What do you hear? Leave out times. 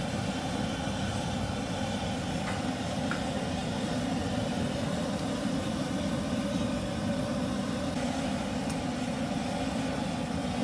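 Jalebi frying in a wide karahi of hot oil.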